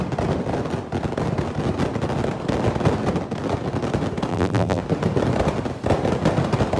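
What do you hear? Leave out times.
Fireworks going off en masse: a dense, unbroken crackle and banging of many fireworks and firecrackers firing at once, with no pause.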